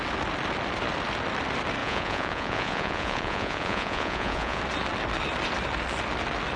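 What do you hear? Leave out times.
Loud, steady wind rush buffeting a phone microphone through an open window of a moving car, drowning out everything else.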